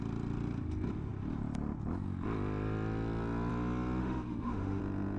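Honda Monkey 125's small single-cylinder engine running under way. Its revs dip twice early on, then climb steadily for about two seconds as it accelerates and drop back about four and a half seconds in, like a gear change.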